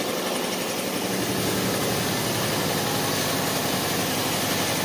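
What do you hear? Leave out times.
A steady, engine-like mechanical running sound.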